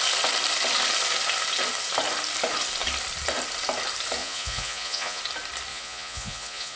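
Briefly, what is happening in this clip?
Chopped shallots sizzling in hot oil with fenugreek seeds in a clay pot, the tempering for a fish curry, while a spoon stirs them. The sizzle is loudest just after they go in and slowly dies down.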